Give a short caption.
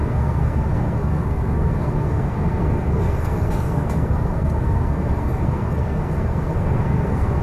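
Interior running noise of a JR East E259 series Narita Express train moving at speed: a steady low rumble and hum with a few faint scattered ticks.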